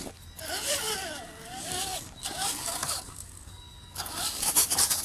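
HSP 1/10-scale RC crawler's electric motor and geartrain whining in several throttle bursts, the pitch rising and falling with the throttle, over the hiss of snow-packed stock tires spinning in snow. The loudest burst comes near the end.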